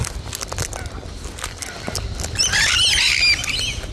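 Sulphur-crested cockatoos cracking sunflower seeds in their beaks, a scatter of sharp clicks. About two and a half seconds in, a bird gives a harsh chattering squawk lasting about a second, the loudest sound here.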